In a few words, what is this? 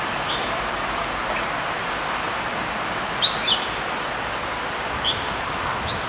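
city ambience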